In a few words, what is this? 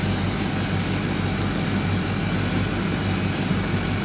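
hum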